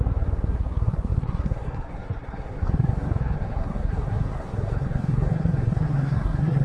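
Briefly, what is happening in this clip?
Royal Enfield Classic 350's single-cylinder engine and exhaust running steadily while the bike is ridden, picked up on a lavalier mic, with its low note shifting slightly with the throttle.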